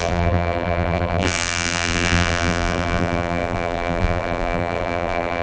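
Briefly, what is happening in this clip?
Class 66 diesel locomotive's EMD two-stroke engine running steadily as it slowly hauls a train of hopper wagons, with several brief hisses along the way.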